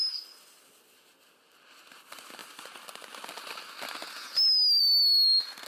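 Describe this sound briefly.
WECO Chico Chico ground fountain firework burning.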